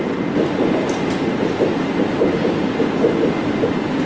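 Dry-erase marker squeaking and scraping across a whiteboard as a line of text is written, in short irregular strokes.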